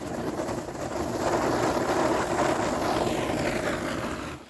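Diwali chakri (spinning firework wheel) hissing and whirring as it spins and throws sparks. It grows louder after about a second and dies away sharply near the end.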